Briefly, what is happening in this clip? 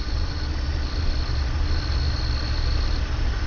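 Low, steady rumble of a car's engine and road noise, heard from inside the vehicle as it drives slowly.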